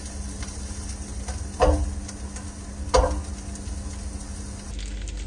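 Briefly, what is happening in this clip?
Slices of sucuk sausage frying in a steel pan on a gas hob: a few sharp clacks as the slices are put into the pan.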